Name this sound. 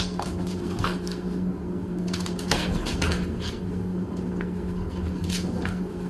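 dog claws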